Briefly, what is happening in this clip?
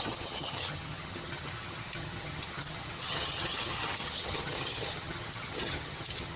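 Chopsticks clicking and scraping against stainless-steel bowls as flat udon noodles are lifted from the dipping sauce.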